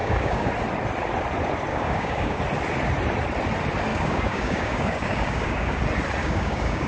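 A steady rushing outdoor noise over a low rumble, with no distinct events.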